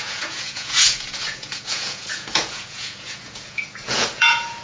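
Watercolour brushes and a hard dish or jar being handled at the painting desk: a few soft scuffs and a small click, then near the end a sharp clink that rings briefly.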